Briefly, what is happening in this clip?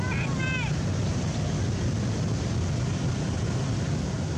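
Steady, loud low rumble throughout, with two brief runs of short, high, squeaky calls.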